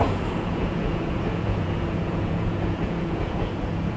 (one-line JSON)
{"title": "富里村, Fuli Township - Near a small station", "date": "2014-09-07 14:32:00", "description": "Near a small station, Traffic Sound, Train arrival and departure, Very hot weather\nZoom H2n MS+ XY", "latitude": "23.18", "longitude": "121.25", "altitude": "227", "timezone": "Asia/Taipei"}